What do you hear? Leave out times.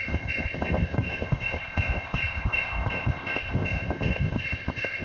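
Double-stack container freight train rolling past with steady wheel and railcar clatter.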